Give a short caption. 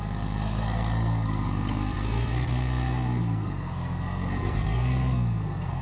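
Supercharged engine of a Jeep Cherokee XJ rock crawler under load, revving up and falling back again and again as the driver works the throttle over boulders.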